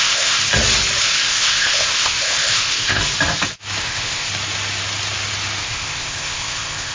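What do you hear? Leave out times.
Mushrooms and red bell pepper sizzling in olive oil in a non-stick frying pan on a gas hob, a steady frying hiss. A few short knocks and rattles come as the pan is tossed and the food stirred. The sound cuts out briefly several times.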